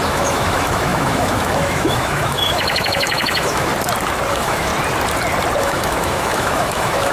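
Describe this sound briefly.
Forest ambience.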